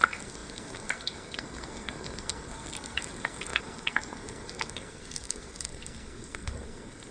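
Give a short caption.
Breaded rice croquettes deep-frying in hot oil.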